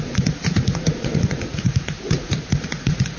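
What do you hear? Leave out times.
Fingers coated with the sticky 'kusuri' of a yōkai kemuri toy being pressed together and pulled apart close to a binaural dummy-head microphone: a dense, uneven stream of small sticky clicks and crackles.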